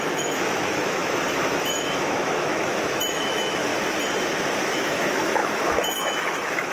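Mountain stream running steadily over rocks close by, a constant rushing of water, with a few faint short high peeps over it.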